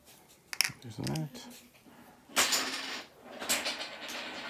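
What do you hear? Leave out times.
Handling noises from trimming plastic miniature parts with a hobby knife.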